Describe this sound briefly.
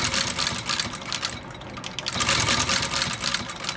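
Sole stitching machine sewing through a leather shoe sole.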